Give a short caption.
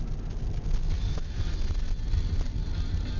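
Steady low engine and road rumble of a car driving along a country road, heard from inside the cabin.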